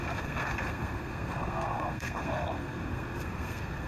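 Outdoor background: a steady low rumble with faint, distant talking around the middle, and one sharp click just past halfway.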